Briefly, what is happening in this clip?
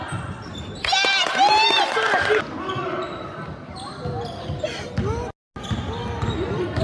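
A basketball being dribbled on a gym floor during a game, with shouting voices of players and spectators in the gymnasium.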